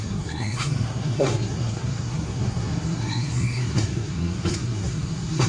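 Baby long-tailed macaque giving short, high-pitched distress cries, twice (about half a second in and again about three seconds in). A steady low hum runs underneath, with a few sharp clicks.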